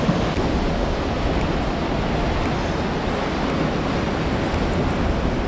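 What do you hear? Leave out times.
Surf breaking and washing over a rocky, boulder-strewn shore: a steady rush of waves, with wind rumbling on the microphone.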